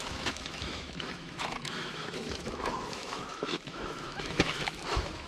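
Footsteps on loose, flat scree rock: irregular crunches and clinks of stones shifting and knocking together underfoot.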